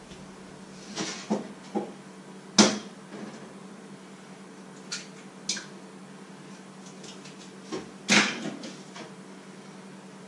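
Kitchen handling noises: scattered knocks and clatters of things being picked up and set down, the loudest about three seconds in and again about eight seconds in, over a steady low hum.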